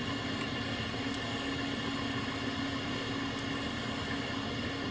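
Handheld butane torch burning with a steady, even hiss of flame.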